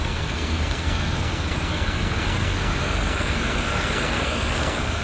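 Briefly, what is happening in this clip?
Steady low rumble of idling vehicle engines at the fuel pumps.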